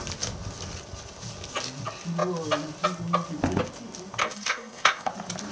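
A run of short scrapes and clicks from hands working something on a flat surface, growing denser in the second half, with a low drawn-out sound about halfway through.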